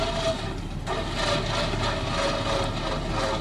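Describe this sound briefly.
Tow truck's front winch reeling in its cable under load, hauling a stuck pickup up a rocky slope. It runs in spells that stop and start several times, a steady whine over a grinding hiss.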